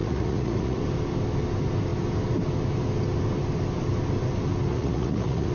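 Steady low hum of a car heard from inside the cabin, with a faint steady tone running through it and two soft knocks, one about halfway through and one near the end.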